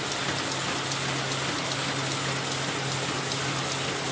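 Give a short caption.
Nova NWFD-350 automatic high-speed square-bottom paper bag machine running at production speed: a dense, fast, even mechanical clatter of rollers and gearing.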